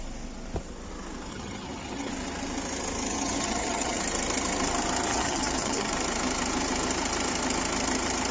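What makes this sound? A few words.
diesel engine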